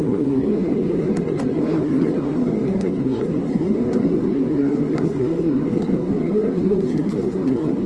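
Steady low cabin rumble of a Boeing 737-700 taxiing after landing, its CFM56-7B engines at taxi power, heard from inside the cabin, with a few faint clicks.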